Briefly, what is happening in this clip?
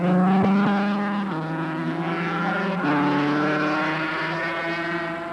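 Racing motorcycle engines running at high revs.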